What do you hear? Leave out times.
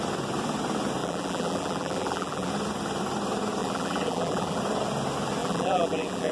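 Steady roar of a flash-flooded desert creek rushing over rocks, mixed with the running rotor and engine of a rescue helicopter hovering over the canyon.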